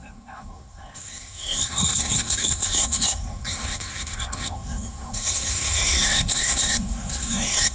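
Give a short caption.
Electric nail drill with a sanding band bit grinding an acrylic nail, a high squealing whine that dips and rises in pitch as the bit is pressed on the nail. It runs in bursts.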